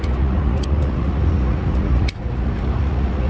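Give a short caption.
A car engine idling steadily.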